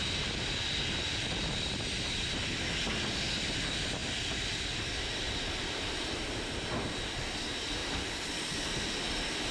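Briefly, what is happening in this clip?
DC electric suburban train running along the line, heard from a passenger window: a steady rumble and rush of wheels on rails, with a faint, steady high whine.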